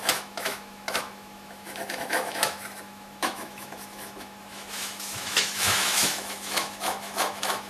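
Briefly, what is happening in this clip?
Pencil scratching over a sawn wooden board in many short repeated strokes as an outline is sketched.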